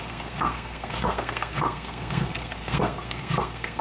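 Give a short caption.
Kitchen knife chopping red onion on a wooden cutting board.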